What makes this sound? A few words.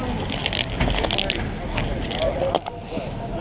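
golf putter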